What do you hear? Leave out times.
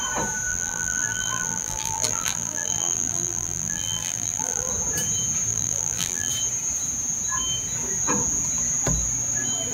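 A kitchen knife slicing boiled potatoes.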